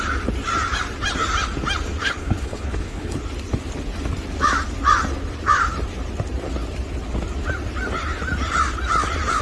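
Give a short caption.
Crows cawing in runs of several harsh calls.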